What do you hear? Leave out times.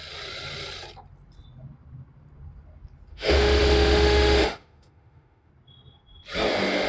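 Jack industrial lockstitch sewing machine stitching fabric in three short runs.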